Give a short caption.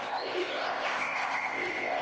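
Crowd noise in a basketball gym, a steady wash of many voices.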